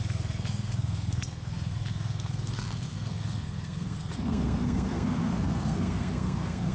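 A low, steady rumble of a motor vehicle engine running, getting louder and rougher about four seconds in.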